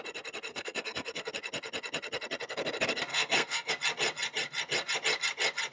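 Hand file rasping back and forth across the metal bar of a parallel jaw clamp in quick, even strokes, louder and a little slower from about halfway, then stopping abruptly. It is cutting grip into the bar where the slipping clamp's clutch should bite.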